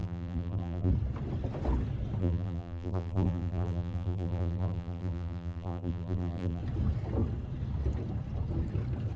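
Wind buffeting the microphone on a small boat in choppy water, a steady low rumble with irregular short slaps and knocks of water against the hull.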